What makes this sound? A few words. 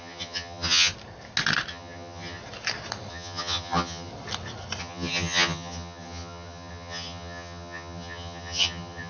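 tape runner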